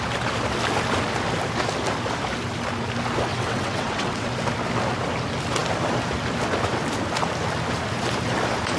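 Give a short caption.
Steady rushing of wind and water.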